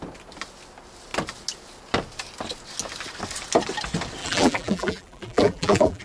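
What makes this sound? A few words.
handling noise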